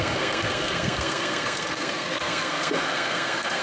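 Steady low hiss and hum of a barbecue grill running, its rotisserie spit turning, with a few soft bumps in the first second and another near three seconds.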